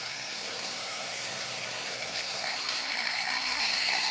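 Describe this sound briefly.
Nespresso Pixie capsule espresso machine's pump buzzing steadily with a hissing edge while it forces water through the capsule and brews coffee into the cup.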